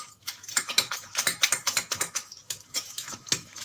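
A metal fork beating eggs with grated potato and chopped greens in a ceramic bowl, tapping against the bowl in rapid, uneven clicks.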